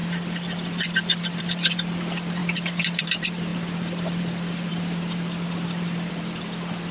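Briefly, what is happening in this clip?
Clear slime being stretched, folded and squeezed by hand, giving faint sticky clicks and crackles.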